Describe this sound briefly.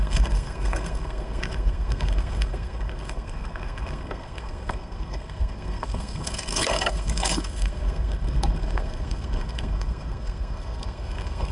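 Bicycle tyres rolling over twigs and gravel on a dirt trail, with irregular crackling and snapping over a low wind rumble on the microphone.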